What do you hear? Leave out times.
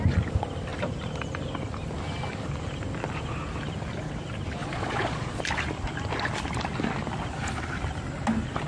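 Muddy water sloshing and splashing as a person wades and gropes by hand in a shallow stream.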